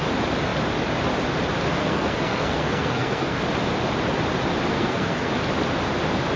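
Fast river rapids, turbulent whitewater rushing over rocks in a steady, unbroken rush.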